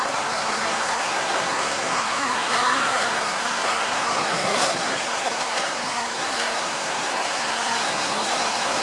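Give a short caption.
Steady hiss of light rain falling.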